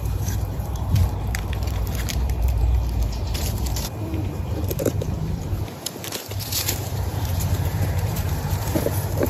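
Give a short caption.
Tomato plant leaves and stems rustling and crackling as a hand moves through the foliage, over a steady low rumble on the microphone.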